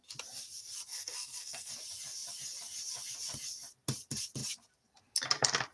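Ink blending brush rubbed back and forth over paper cardstock in a steady scratchy hiss for about three and a half seconds, followed by a few sharp clicks and a brief louder noise near the end.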